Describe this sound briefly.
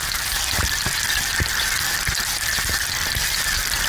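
An egg frying in a pan: a steady sizzle full of irregular small pops and crackles as bubbles in the white burst.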